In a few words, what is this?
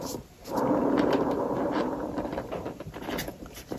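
turntable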